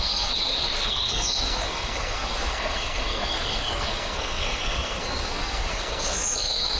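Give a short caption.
Caged canaries and Lady Gouldian finches chirping and calling in short high bursts, several birds overlapping, over a steady background hiss.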